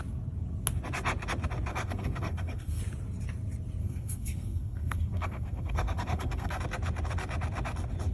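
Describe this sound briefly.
Metal bottle opener scratching the latex coating off a paper scratch-off lottery ticket, in runs of rapid strokes broken by short pauses.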